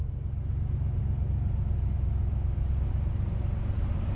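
Work van's engine idling, a steady low rumble heard inside the cab, with three faint high chirps about two, three and three and a half seconds in.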